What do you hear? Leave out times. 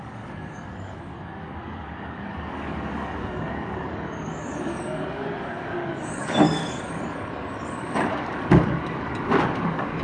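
Autocar ACX garbage truck with a DaDee Scorpion automated side-loader arm. The engine grows louder as the truck pulls up.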